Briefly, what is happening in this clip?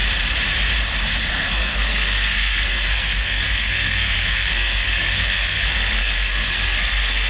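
A car driving along at steady speed: a constant low rumble with an even hiss of road and wind noise, and no change in pace.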